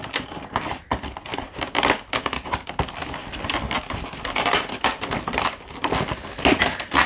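Fingers prying and tearing open a perforated cardboard advent calendar door: irregular crinkling and small tearing crackles, with a few sharper snaps about one and a half, four and six seconds in.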